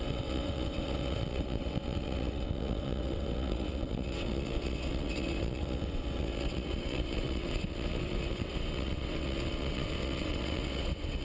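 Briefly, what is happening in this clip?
The engine of a Falcon XP single-seat ultralight runs steadily in flight, a continuous drone with air rushing past.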